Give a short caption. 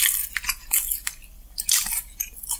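Close-miked chewing and crunching of KFC crispy fried chicken: a run of crackling bites.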